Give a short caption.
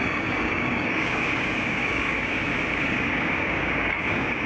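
Forta sawmill line running under commissioning: the canter's circular saws and the chain conveyors and transfer deck make a loud, steady machine noise.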